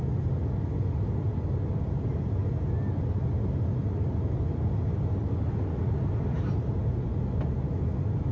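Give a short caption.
Cabin noise of a Boeing 787-8 at takeoff power: a loud, steady rumble from its Rolls-Royce Trent 1000 engines and the rushing air as the jet rolls down the runway, lifts off and climbs.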